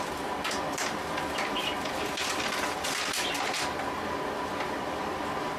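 A paper instruction sheet being unfolded and handled: a few crisp crackles and clicks about a second in and a cluster between two and four seconds, over a faint steady hum.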